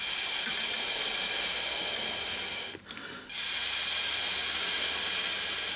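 Breath blown hard through a drinking straw onto wet fluid acrylic paint: a steady, breathy hiss in two long blows of about three seconds each, with a brief pause just after halfway.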